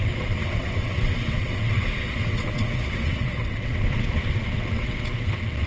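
Steady rush of airflow over the canopy and fuselage of an ASK-21 glider, heard from inside the cockpit as it glides low on its landing approach.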